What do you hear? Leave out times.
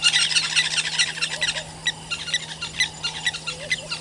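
Wild animal calls at a waterhole.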